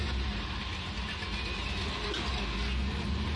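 Steady low rumble of motor vehicles, with a faint click about two seconds in.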